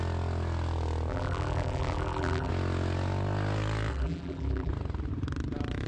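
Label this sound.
ATV engine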